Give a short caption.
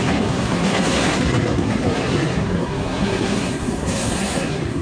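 Union Pacific GE AC45CCTE diesel locomotive's air horn sounding a steady chord.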